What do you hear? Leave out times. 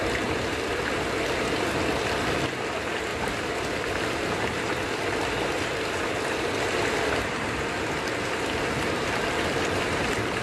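Heavy rain falling steadily on a tin roof, with runoff streaming off the roof edge; an even, unbroken wash of rain noise.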